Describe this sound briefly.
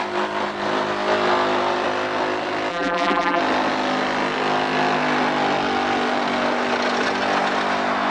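Powered rescue cutting equipment running steadily while cutting through a car's roof pillar: an even engine-like drone with a rough hiss above it, without let-up.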